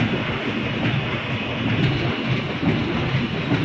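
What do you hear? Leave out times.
Old sheet-fed cylinder press running, a steady dense mechanical clatter as carton sheets feed through it. The noise changes character abruptly a few times.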